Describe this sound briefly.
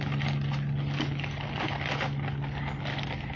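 Clear plastic bag crinkling and crackling as it is handled, with the makeup items inside knocking together in many short clicks, over a steady low hum.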